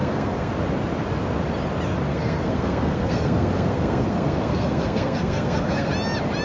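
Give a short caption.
Ocean surf breaking and washing up a sandy beach, with gulls calling over it.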